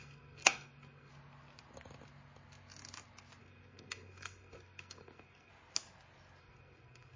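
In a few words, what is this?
heat gun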